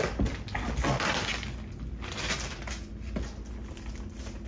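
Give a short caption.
Clear plastic protective wrap being peeled off and crumpled in the hands, crinkling in a few bursts.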